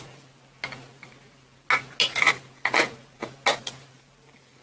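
Sharp clicks and taps of a face-cream jar and its lid being handled, several scattered ones, loudest about two seconds in and again about three seconds in, over a faint steady low hum.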